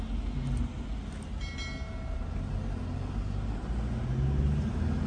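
Engine and road noise of a slowly moving vehicle heard from inside its cab, a steady low rumble. Its engine note rises near the end as it picks up speed. A short high tone sounds about one and a half seconds in.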